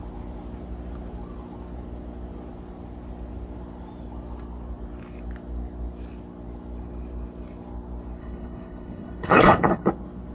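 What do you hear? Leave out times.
A knife cutting through an avocado: faint small clicks.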